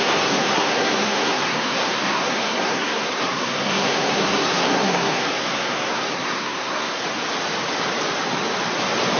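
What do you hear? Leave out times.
Small waves rolling in and breaking gently on a sandy beach.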